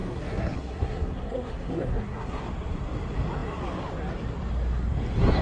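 Inline skate wheels rolling over asphalt and wind on the microphone, a steady low rumble, with faint voices in the background.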